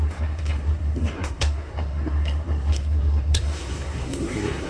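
Close mouth sounds of a man biting and sucking the flesh off a slice of ripe mango held in his fingers: short wet clicks and smacks, over a steady low hum.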